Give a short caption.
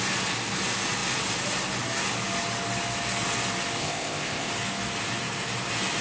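Stick-welding arc from a 6011 electrode, run on a Diversion 165 welder, crackling and hissing steadily.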